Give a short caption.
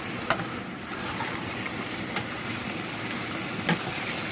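Meat with chopped tomatoes and green peppers sizzling in a metal pot while being stirred, the utensil scraping and knocking against the pot in scattered clicks.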